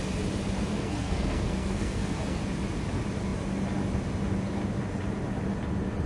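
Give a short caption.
Vintage Tait electric train standing at a station platform, giving a steady low hum.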